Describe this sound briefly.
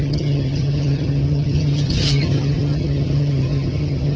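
Vehicle engine and road noise heard from inside the cab while driving at steady speed, a continuous low drone.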